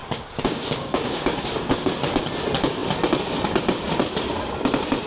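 Aerial fireworks going off overhead: a rapid, irregular string of sharp bangs and crackles, several reports a second, each with a short echoing ring.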